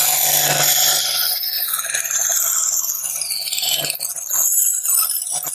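Wood bandsaw running and cutting a curve in thin plywood, then backing the board out along the kerf with the blade still moving: a steady motor hum under a hissing cutting noise that thins out in the last second or two.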